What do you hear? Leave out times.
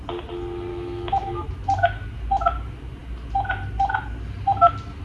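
Smartphone dialing a phone number.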